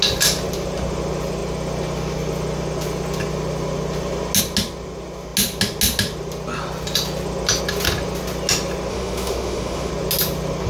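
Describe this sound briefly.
Scattered sharp metallic clicks and clinks of a wrench and socket on the engine as bolts are torqued to 29 foot-pounds, heard singly or in quick twos and threes over a steady low hum.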